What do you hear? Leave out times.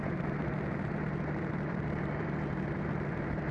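Loud, steady mechanical drone with a low hum that does not change in level or pitch.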